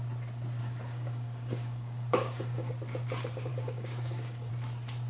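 A plastic bottle of 90-weight gear oil being opened and handled at a mower deck's gear case: a sharp click, then a quick run of small ticks, about ten a second, and a few brief high squeaks near the end.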